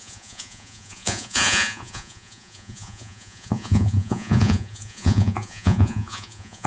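A steel plate clatters twice against a stainless steel kadai about a second in. Then, from about the middle on, a wooden spatula stirs paneer cubes through thick tomato gravy in soft strokes, about two a second.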